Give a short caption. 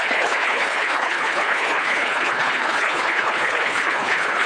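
Audience applauding steadily.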